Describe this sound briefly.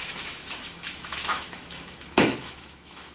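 Foil chip packet crinkling as it is handled and opened.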